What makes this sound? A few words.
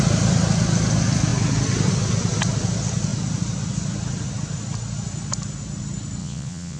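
motor vehicle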